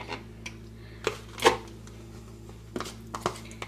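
A few soft scrapes and taps as vegan butter is scraped out of a plastic tub into a steel pot of mashed potatoes. The loudest comes about one and a half seconds in.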